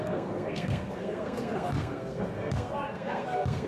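Four dull thuds about a second apart, each a short knock, over faint voices of players on the pitch.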